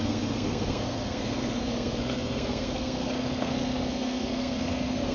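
Steady machinery hum with a constant low drone and an even hiss above it, unchanging throughout.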